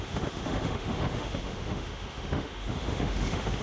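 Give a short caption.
Wind buffeting the microphone of a camera on a road bike riding at racing speed, a steady rushing noise with a few scattered clicks and knocks.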